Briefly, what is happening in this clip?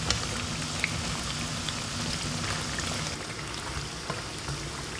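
Breaded tempeh slices sizzling steadily as they fry in hot oil in a nonstick frying pan, with occasional sharp clicks of tongs against the pan as the pieces are turned and lifted out.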